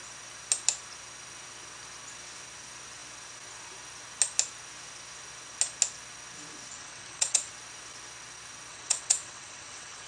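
Computer mouse clicking: five quick pairs of sharp clicks, a second or two apart, over faint room hiss.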